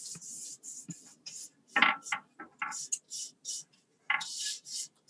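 Paintbrush strokes laying chalk paint onto a piece: quick dry swishes of the bristles, several a second in short runs, with a few light knocks about two seconds in and again a little past four seconds.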